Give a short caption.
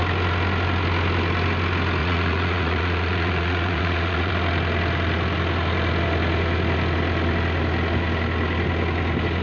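Powertrac Euro 55 tractor's diesel engine running steadily under load while its rotavator tills a flooded paddy field.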